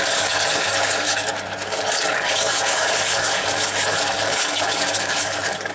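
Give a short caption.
Hot caramel in a stainless saucepan bubbling and sizzling as hot cream is added a little at a time and stirred in with a spatula, over a steady low hum.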